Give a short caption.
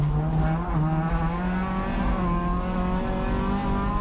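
Renault Clio 172's 2.0-litre four-cylinder engine heard from inside the stripped cabin under hard track driving, its revs climbing and falling over and over with gear changes and lifts for corners.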